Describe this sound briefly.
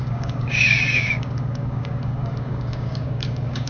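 Crust of a freshly baked no-knead bread loaf crackling as it cools: fine, scattered ticks and snaps as the steam inside contracts, the sign of a thin, crispy crust.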